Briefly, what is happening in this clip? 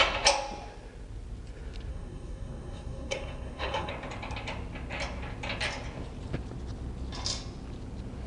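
Metal hardware clicking and clinking against a steel chassis bracket as the torque-arm slider and its bolt are fitted and turned by hand.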